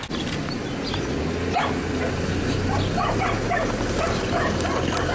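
Dogs barking and yelping in quick, irregular short bursts from about one and a half seconds in, over a low steady hum.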